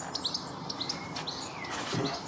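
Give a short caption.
Garden songbirds chirping and singing, several birds calling over one another in quick, short, high notes, over a steady faint background rumble, with a couple of soft knocks.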